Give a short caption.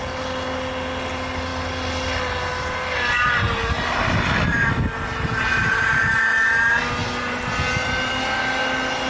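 XCell Tempest model helicopter's OS .91 two-stroke glow engine and rotor running at high speed in aerobatic flight, a steady multi-toned whine.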